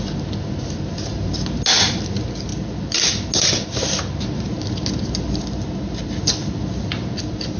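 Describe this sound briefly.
Irregular clicks, clinks and short scrapes of a screwdriver, small screws and the bottom cover panel of an HP ProBook 450 G5 laptop as the cover is unscrewed and lifted off.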